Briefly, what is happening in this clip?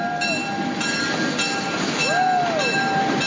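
ALCO FPA-4 diesel locomotives of the Napa Valley Wine Train passing at close range, their engines running under a loud, steady din.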